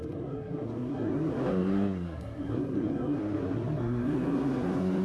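Air-cooled flat-four engine of a Volkswagen 1303 Beetle accelerating hard, heard inside the cabin. The pitch rises, drops at a gear change about two seconds in, then climbs again and holds high. By the builder's estimate, about 70% of the noise inside the car comes from the carburettor and its filter, and 30% from the exhaust.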